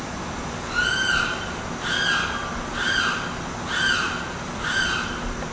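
Limpkin calling loudly: five repeated cries about a second apart, each about half a second long, starting about a second in.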